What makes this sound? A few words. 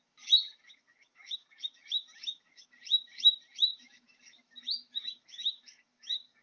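guinea pig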